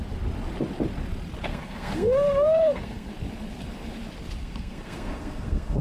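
Mountain bike rolling down a rocky downhill trail: a steady low rumble of tyres and wind on the microphone, with a few knocks as the bike goes over rocks. About two seconds in comes a short rising 'woo' whoop from a rider.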